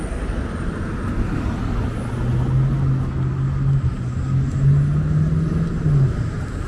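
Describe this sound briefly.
City road traffic: cars and articulated buses passing.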